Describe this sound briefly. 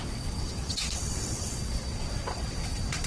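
Bamboo being worked by hand: a few short scrapes and one sharp click, over a steady high insect drone.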